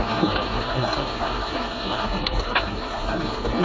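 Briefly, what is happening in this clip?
Earthquake-triggered rockfall: rock and debris crash down onto the road with a continuous heavy rumble and rattle.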